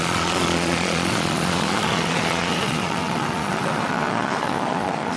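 An engine running steadily: a low even hum with a wash of noise over it, easing off a little near the end.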